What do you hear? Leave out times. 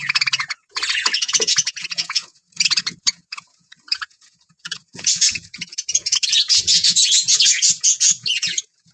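Flock of budgerigars feeding at a seed tray.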